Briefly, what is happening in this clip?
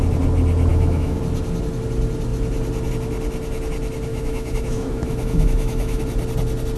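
Coloured pencil scratching on paper in short repeated shading strokes, over a faint steady hum.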